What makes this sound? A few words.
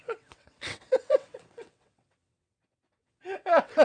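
laughter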